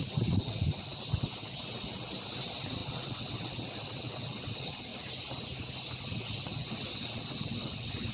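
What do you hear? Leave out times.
Steady, high-pitched chorus of summer insects buzzing without a break.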